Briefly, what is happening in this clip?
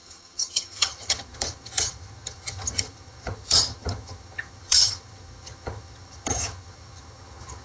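Plastic clicks, snaps and scraping of a NAS's tool-less drive tray and a 3.5-inch hard drive being fitted together and slid into the drive bay. Scattered sharp clicks come first.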